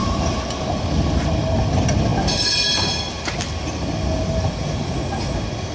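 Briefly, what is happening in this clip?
Modern articulated low-floor tram rolling past on depot track, its wheels and running gear rumbling louder as it draws level.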